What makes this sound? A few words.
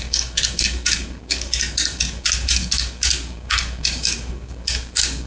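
calculator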